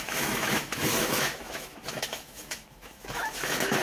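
Wrapping paper glued tightly onto a box being ripped and crinkled off in rough, uneven strokes, loudest in the first second and a half.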